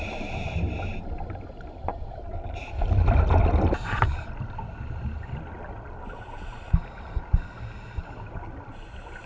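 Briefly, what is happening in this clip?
Scuba regulator breathing heard underwater.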